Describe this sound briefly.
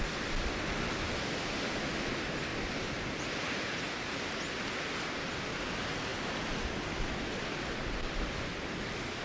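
Rough sea surf washing and breaking in a continuous rush.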